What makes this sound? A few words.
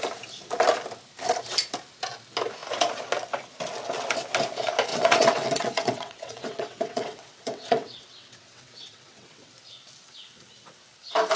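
cookware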